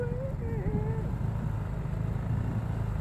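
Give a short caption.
A vehicle's engine running steadily as it drives slowly along a road.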